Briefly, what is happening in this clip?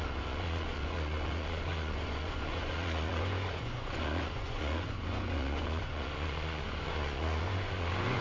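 Motorcycle engine running under way.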